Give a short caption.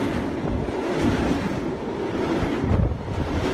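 Freight train approaching and passing close by.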